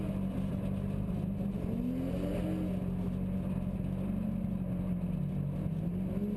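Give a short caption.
Race car engine running hard at speed on track, heard onboard. Its note holds mostly steady.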